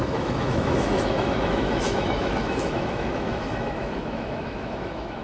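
A freight train passing on the tracks below, a steady noisy rumble that is loudest about half a second in and slowly fades toward the end.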